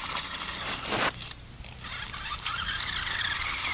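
The twin small electric motors of a toy RC rock-crawler truck whining as it drives over dry dirt, with a sharp knock about a second in.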